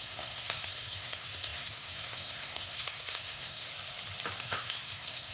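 Finely chopped onion and cumin seeds sizzling in hot oil in a nonstick wok: a steady hiss with many small crackles and pops.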